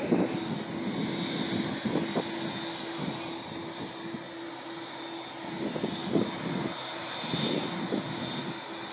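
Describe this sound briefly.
Airliner engines running: a steady hum with a thin high whine above it, rising and falling in loudness.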